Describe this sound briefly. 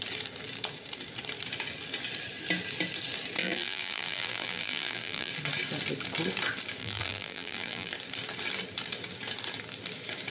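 Egg frying in a hot pan, a steady crackling sizzle, while a spatula scrapes and knocks against the pan as the omelette is rolled and turned.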